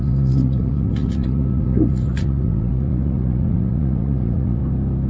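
A few light knife clicks and taps as a green plantain is peeled and cut over a plastic plate, against a steady low machine hum; a short thump near the end.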